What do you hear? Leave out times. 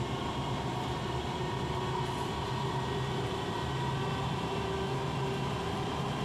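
Kawasaki C151 metro train running between stations, heard from inside the car: a steady rumble of wheels on rail under a whine of several tones from the traction motors.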